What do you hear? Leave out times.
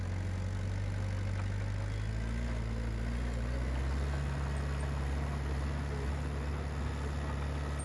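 Diesel engine of a small Komatsu crawler bulldozer running steadily as it pushes soil.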